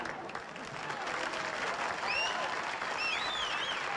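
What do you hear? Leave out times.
Studio audience applauding after a punchline.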